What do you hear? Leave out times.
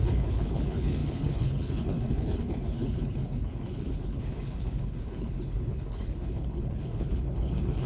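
Double-stack intermodal freight train's loaded well cars rolling past close by: a steady, continuous rumble of wheels on the rails.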